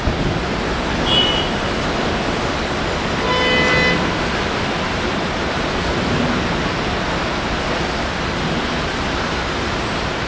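Steady rumble of subway trains on elevated tracks, with one short horn toot, under a second long, about three and a half seconds in. A brief high squeal comes just before one and a half seconds in.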